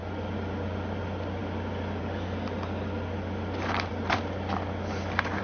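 A steady low hum throughout, with a few light clicks and scrapes of opal-bearing rock chunks being moved by hand in a plastic gold pan, mostly in the second half.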